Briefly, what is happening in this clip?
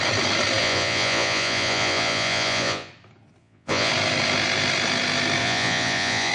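Electric mini chopper mincing peeled garlic cloves.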